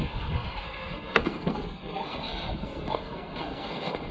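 1/10-scale RC crawler's electric motor whining up and back down briefly, about two seconds in. A few sharp clicks sound about one, three and four seconds in, and low wind rumble sits on the microphone at the start.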